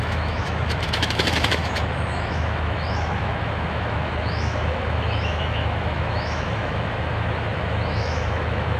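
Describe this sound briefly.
Forest ambience: many short, high, rising bird chirps scattered throughout over a steady low hum.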